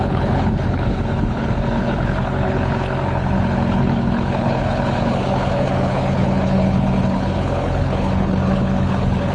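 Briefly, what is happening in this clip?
Komatsu PW110R wheeled excavator's diesel engine running steadily as the machine drives and turns, with a whine over the engine note that wavers a little in pitch.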